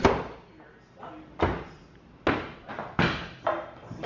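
Throwing axes hitting wooden target boards: five sharp knocks, the first and loudest about a quarter second in, each dying away in a short echo.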